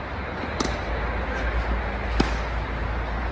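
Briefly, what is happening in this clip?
Tennis rally.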